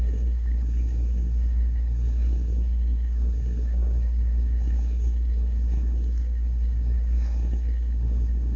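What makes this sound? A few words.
hum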